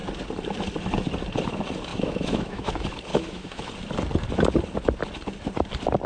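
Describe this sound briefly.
Mountain bike riding fast down a rough dirt and rock trail: tyres rumbling over the ground and the bike rattling, with a dense run of knocks from bumps.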